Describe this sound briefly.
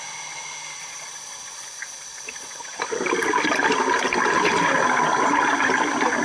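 Air bubbles gurgling underwater.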